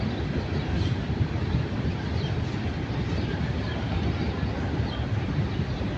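A passing train rolling by with a steady low rumble, with faint short high chirps now and then.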